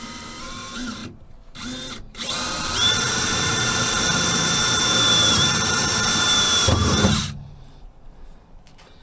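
Cordless DeWalt drill boring pilot holes into the van's metal underbody. A first short run rises in pitch, then a brief stop and a short burst, then a longer steady, louder run of about five seconds that cuts off about seven and a half seconds in with a low thump.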